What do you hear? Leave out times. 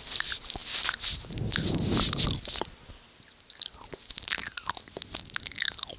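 Close-miked wet mouth sounds made right at the microphone: irregular clicks, smacks and licking noises in quick succession.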